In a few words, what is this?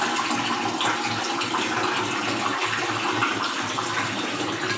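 water tap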